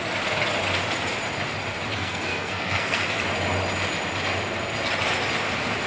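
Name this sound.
ambulance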